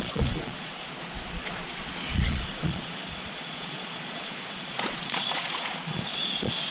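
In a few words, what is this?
fish splash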